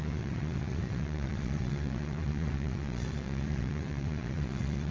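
Steady low background rumble with a faint steady hum.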